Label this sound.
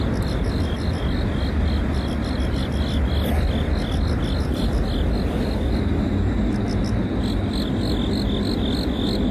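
insect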